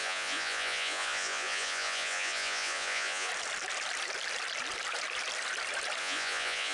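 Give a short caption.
Steady aquarium bubbling: a continuous stream of small bubbles rising and popping, without pauses.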